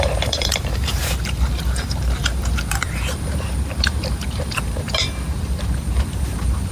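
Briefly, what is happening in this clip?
A person eating boiled mud clams close to the microphone: soft chewing and mouth sounds, with scattered sharp clicks as the clam shells are handled.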